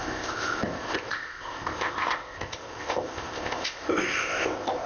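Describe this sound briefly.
Scattered knocks, taps and clicks of hands working at a hanging LED light fixture and its cabling and of a person shifting about inside an empty aquarium, over a steady low hum.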